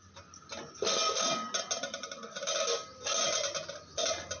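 Aluminium pot lid being slid and lifted on the rim of an aluminium pot: metal scraping and clinking with a light ring, in several strokes starting about a second in.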